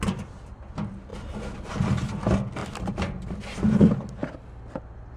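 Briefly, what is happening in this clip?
A metal mailbox being opened and a cardboard parcel scraped and slid out of it.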